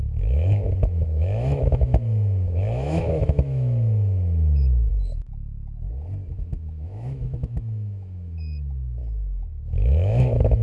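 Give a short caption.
Alpine A110's 1.8-litre turbocharged four-cylinder engine, heard from inside the cabin through a QuickSilver valved sports exhaust.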